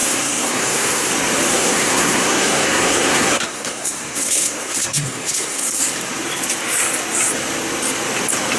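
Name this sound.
spoon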